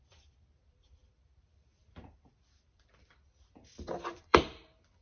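A few knocks. There is a soft one about two seconds in, a quick cluster about four seconds in, and then one sharp, louder knock with a short ring.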